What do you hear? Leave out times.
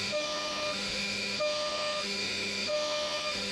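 Haas VF4 vertical machining centre roughing a part on its rotary 4th axis with a 10 mm bullnose end mill, spindle at 9000 rpm, under flood coolant. A steady coolant-spray hiss and a high spindle whine run underneath a cutting tone that comes and goes in a regular cycle as the adaptive toolpath loops in and out of the cut.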